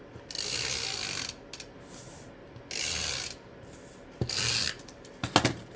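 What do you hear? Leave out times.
Adhesive tape runner drawn across paper in four separate strokes, each a short rasping hiss with a faint ratcheting click.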